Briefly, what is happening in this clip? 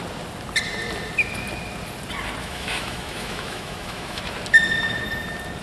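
Badminton rally in a sports hall.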